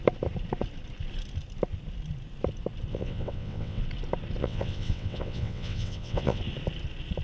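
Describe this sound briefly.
Mountain bike descending a dirt flow trail: tyres rumbling over the dirt with a constant rattle from the bike and many sharp knocks and clatters over bumps.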